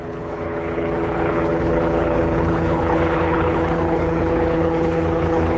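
Kawasaki BK117 twin-turbine helicopter approaching, its rotor beat pulsing under a set of steady engine tones. It grows louder over the first two seconds, then holds steady.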